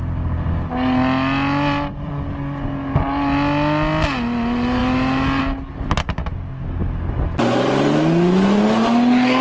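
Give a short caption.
Mercedes-AMG C43's twin-turbo V6 through an Fi valvetronic catback exhaust, accelerating through the gears: a rising engine note broken by several quick upshifts.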